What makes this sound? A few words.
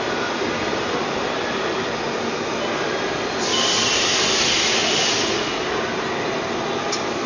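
decoiler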